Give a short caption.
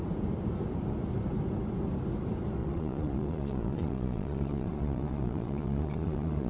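Steady cabin noise of an Airbus A350-900 airliner in cruise: a constant low rush of airflow and engine noise heard from a window seat.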